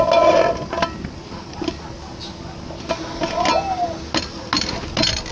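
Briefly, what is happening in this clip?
Metal cookware clinking and knocking: a steel pot and its lid handled on a wood-fire hearth.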